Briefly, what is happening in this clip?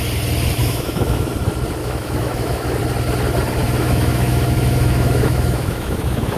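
Motorboat engine running steadily under way, with a strong low hum.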